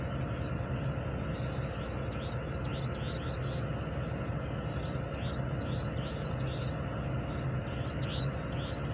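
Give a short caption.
Boat engine running steadily with a deep, even hum, heard from on board the boat.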